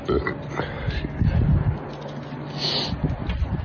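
A person making low, wordless vocal sounds, irregular and burp-like, while in pain from eating an extremely hot sauce; a short hiss of breath comes about two and a half seconds in.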